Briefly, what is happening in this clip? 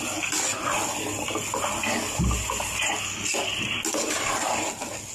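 Long steel spoon scraping and clinking against a metal cooking pot as thick chicken gravy is stirred and turned, in irregular knocks and scrapes.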